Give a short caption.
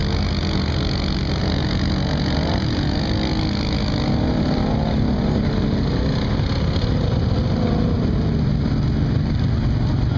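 Engines of a four-wheeler ATV and swamp buggies running as they drive through shallow muddy water: a steady low rumble.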